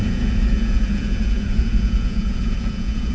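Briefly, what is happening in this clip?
Cockpit noise of an Airbus A320 decelerating on its landing rollout: a loud, steady rumble of wheels and engines that slowly fades as the aircraft slows.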